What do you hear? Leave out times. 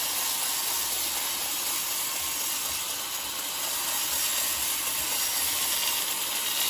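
Band sawmill ripping a teak log into planks.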